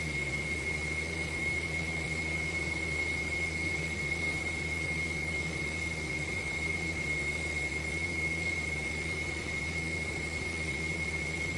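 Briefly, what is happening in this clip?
Steady engine drone of a borewell drilling rig and its air compressor running continuously, with a constant high whine over a low hum.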